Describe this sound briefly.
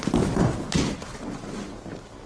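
Two grapplers scuffling on a training mat.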